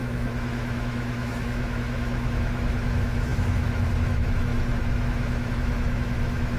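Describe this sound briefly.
Electric fan running steadily.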